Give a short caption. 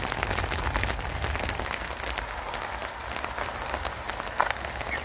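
Light rain falling on an umbrella held overhead.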